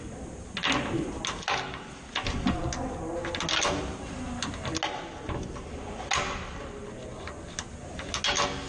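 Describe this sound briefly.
Irregular knocks, taps and clicks of hands handling the metal bottom rail lock of a frameless glass door and its aluminium threshold.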